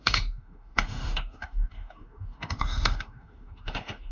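Plastic toy building blocks clicking and clattering as they are handled and pulled apart, in several short bursts of clicks.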